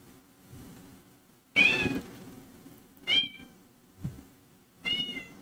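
A cat meowing three times, short faint calls about a second and a half apart.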